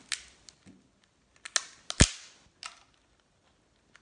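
Crisp, grilled lobster shell being cracked and snapped apart by hand: a handful of sharp cracks, the loudest about halfway through.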